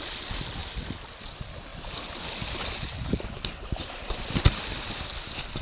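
Wind on the microphone and open-sea waves slapping and splashing, with irregular low buffeting thumps and one sharper knock a little under four and a half seconds in.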